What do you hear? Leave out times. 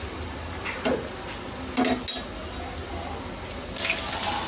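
Slotted metal spatula clinking against a nonstick frying pan: a few light taps.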